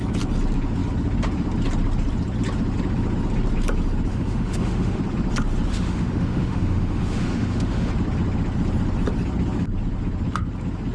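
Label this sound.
boat engine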